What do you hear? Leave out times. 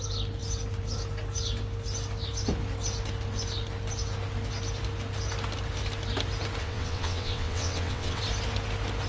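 Steady rain getting heavier.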